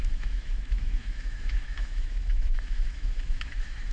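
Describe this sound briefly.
Wind rumbling on an action camera's microphone as it moves quickly along a snowy path, with faint scattered ticks and crunches.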